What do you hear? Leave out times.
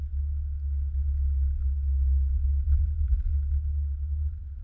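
Plow truck driving slowly as it pulls a 16-foot Ebling back blade through snow: a steady low rumble that swells now and then.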